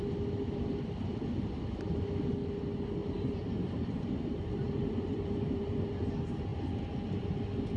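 Airbus A320 cabin noise heard from a window seat over the wing: the steady rush of the jet engines and airflow, with a steady humming tone running through it.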